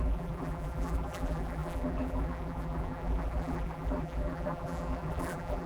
Soundscapes > Urban
AMBSubn a morning feeding crows DPA6060st
Someone in my neighborhood feeds a large group of crows that hang out in a parking lot early in the morning, so I had them wear some mics as they did that as well as walking around the area feeding various other small groups of crows. This person is not a recordist so you can hear them doing things like throwing the food and so on. I have attempted to go with them to record, but the crows don't care for that so much. Recordist: MH Recorder: Lectrosonics SPDR Microphones: DPA 6060s worn on head
traffic, caw, ambience, life, crows, birds, outside, residential, field-recording, urban, city